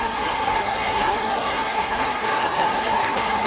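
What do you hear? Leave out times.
Small electric feed pellet mill running steadily under load, pressing crushed dry straw mixed with corn into pellets, with an even mechanical drone and a steady whine.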